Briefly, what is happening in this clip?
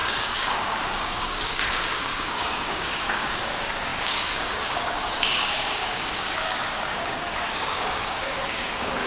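Water drops falling in a cave: many irregular small drips over a steady wash of water noise, with a few louder single drops standing out.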